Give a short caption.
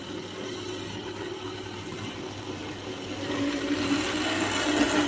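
Airfix Class 14xx OO gauge model tank locomotive running along the track.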